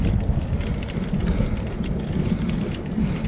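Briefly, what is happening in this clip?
Wind rushing over the microphone of a camera riding along on a moving bicycle, a steady low rumble with faint ticks, as the bike rolls along an asphalt path.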